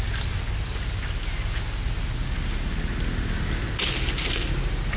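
Outdoor ambience: a steady low rumble under a short, high, rising chirp that repeats about twice a second, with one sharp click about four seconds in.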